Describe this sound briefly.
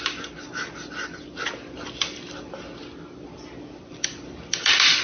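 Kitchen knife scoring raw whole chicken along the backbone: light scratching and small clicks of the blade.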